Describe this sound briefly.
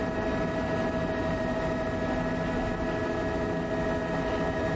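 Helicopter engine and rotors running, heard from inside the cabin: a loud, steady drone of several constant tones over a dense rumble, as the helicopter comes in low to land.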